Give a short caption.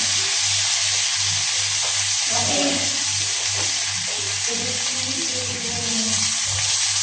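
Frozen potato pieces frying in hot margarine in a pan, a steady loud sizzle, stirred with a wooden spoon.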